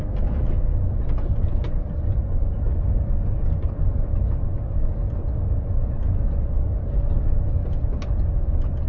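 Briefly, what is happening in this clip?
Volvo FH truck engine running steadily under way, with road noise and occasional knocks and rattles.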